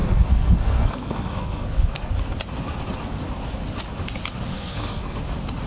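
Kraft paper mailer envelope and a cardboard sheet rustling as the cardboard is handled and slid into the envelope, with a few light clicks and a short burst of rustling about four seconds in, over a steady low rumble.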